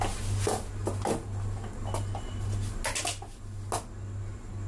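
Irregular clicks and light knocks of kitchen utensils and containers being picked up and set down, about ten in all, the loudest about half a second in and again half a second later, over a low steady hum.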